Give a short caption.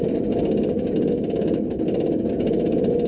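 The train of a B&M inverted roller coaster climbing its chain lift hill: a steady, loud mechanical rattle and drone from the lift.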